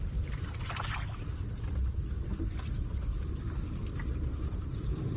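Water lapping against a small boat's hull under a low steady rumble, with a short sharp sound about half a second in and a few faint ticks.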